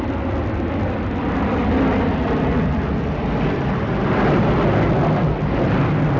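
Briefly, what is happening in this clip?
Engine noise of a twin-engine jet airliner passing overhead.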